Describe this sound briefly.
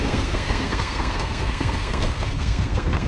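Mountain bike descending a dry, leaf-covered dirt trail: tyres rolling over leaves and rough ground, with the bike rattling and clattering over the bumps. Wind buffets the bike-mounted camera's microphone.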